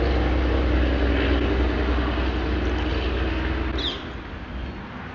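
A steady, low engine-like drone that dies down about three and a half seconds in.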